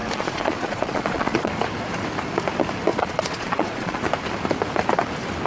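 Rain falling in the forest: many irregular drops ticking and pattering over a steady light hiss.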